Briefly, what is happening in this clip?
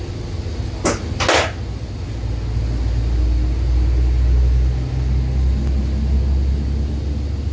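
Steady low workshop rumble.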